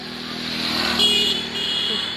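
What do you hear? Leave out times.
A vehicle passing on the road close by.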